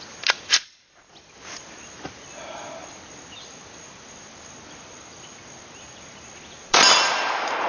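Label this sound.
pistol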